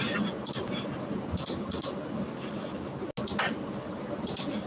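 Computer keyboard typing off camera: short clusters of sharp keystroke clicks with pauses between them.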